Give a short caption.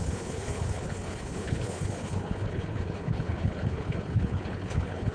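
A steady low motor hum, with faint, irregular soft taps over it.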